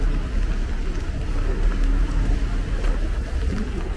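Rainy city street ambience: a steady low rumble of road traffic under an even hiss, with a few faint ticks.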